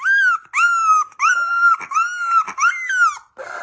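Very young Siberian husky puppy whining in a string of about six high, thin cries, each about half a second long, with short gaps between them.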